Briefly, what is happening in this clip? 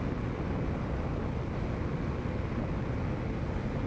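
Bajaj Dominar 400 motorcycle cruising steadily at highway speed, heard mostly as a loud, even rush of wind over the microphone with the engine running underneath.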